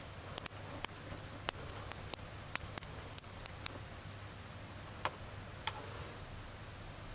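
Sharp, irregular clicks and taps of a small metal hand drill, a glue tube and hard plastic toy parts being handled and set down. There is a quick run of about a dozen clicks in the first four seconds, then two sparser ones.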